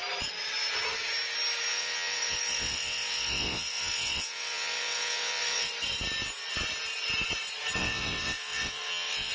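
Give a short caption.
Hand-held angle grinder cutting porcelain tile: a steady high motor whine with the gritty noise of the disc biting into the tile.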